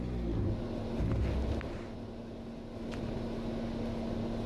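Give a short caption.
Interior sound of a MAN A91 bus on the move: the MAN D2066 Euro 4 diesel engine and Voith DIWA automatic driveline give a steady low rumble with a constant hum.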